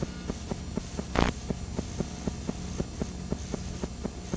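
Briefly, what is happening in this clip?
Videotape audio track with no program sound.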